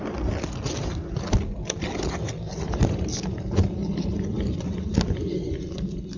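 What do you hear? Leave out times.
Close rustling and scattered sharp crackles and clicks of handling noise from hands, clothing and foliage next to the camera.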